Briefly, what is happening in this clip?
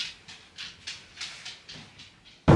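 A string of short knocks and clatters.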